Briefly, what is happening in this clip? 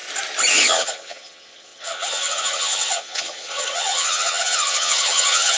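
Electric motors and gear drives of 1/10-scale Axial SCX10 RC rock crawlers whining in stop-start bursts.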